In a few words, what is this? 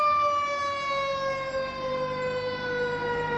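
siren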